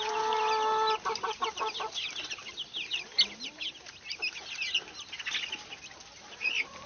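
A pen of young chickens peeping and clucking: one loud, drawn-out call lasting about a second near the start, then many short, high, falling peeps scattered through the rest.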